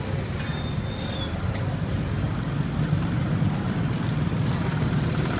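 A steady low rumble, with a few sharp clicks of a metal spatula striking a flat metal griddle while thin crepes are spread and turned. The loudest click comes just before the end.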